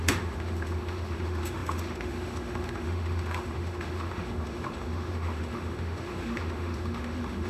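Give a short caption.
Steady low hum of a kitchen, with four or five sharp clinks of dishes being handled at the counter, each ringing on briefly.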